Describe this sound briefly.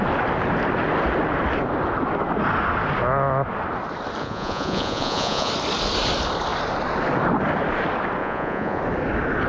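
Wind buffeting the camera's microphone over rushing ocean surf, a steady loud roar.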